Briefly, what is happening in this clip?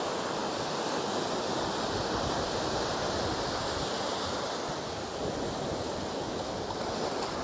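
Ocean surf breaking and white water washing up the beach, with wind rumbling on the microphone.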